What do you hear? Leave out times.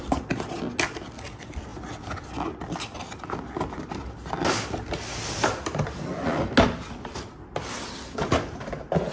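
Hands opening and handling a cardboard toy box and its cardboard insert: a busy, irregular run of clicks, taps and thunks of cardboard flaps and packaging being worked.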